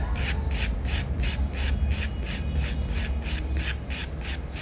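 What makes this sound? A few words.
nail file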